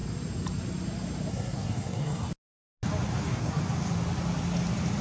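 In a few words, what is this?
background noise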